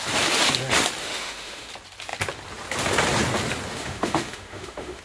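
A bird calling, with rustling of banana leaves and a few sharp clicks as the plant is handled.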